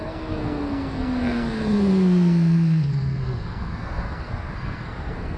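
A motorcycle passing at speed: its engine note grows louder, peaks one and a half to two and a half seconds in, and falls in pitch as it goes by and pulls away, over steady wind and road noise.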